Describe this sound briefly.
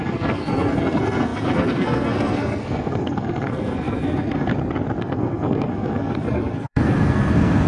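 Helicopter heard from inside its cabin.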